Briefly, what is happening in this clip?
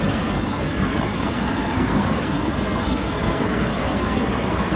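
Steady rumble of road traffic, with a few faint, short, high bird chirps scattered through it.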